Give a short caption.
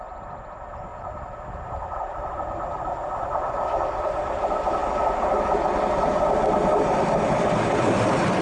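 Steam-hauled passenger train approaching.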